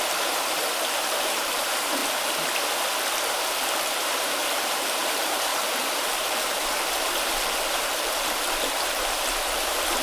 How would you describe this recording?
Rapids streams under the train bridge over Husån. Distant voices from the soundwalk participants discussing herbs and picking wild strawberries. Recording made during soundwalk at World Listening Day, 18th july 2010.